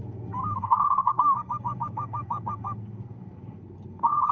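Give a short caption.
Zebra dove (perkutut) calling.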